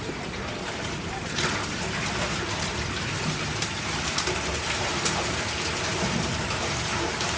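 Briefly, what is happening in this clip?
Water splashing and draining in a hatchery truck's stainless steel fish tank as a load of rainbow trout is flushed out through the release pipe, the fish thrashing in the falling water.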